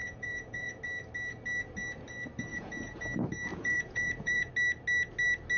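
Computer fan-failure alarm beeping rapidly, about three and a half short high beeps a second, growing louder toward the end: it sounds because a case fan has lost its connection. A soft knock comes about midway.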